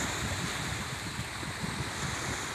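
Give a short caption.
Wind buffeting the phone's microphone: a steady rushing noise with irregular low gusts.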